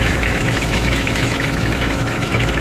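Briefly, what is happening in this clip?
Salmon fillets sizzling in hot oil in a nonstick frying pan: a steady crackle of many small pops.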